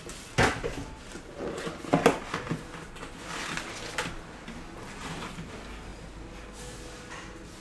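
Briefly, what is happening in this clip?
Hands unwrapping and opening a shrink-wrapped cardboard trading-card box: plastic wrap crinkling.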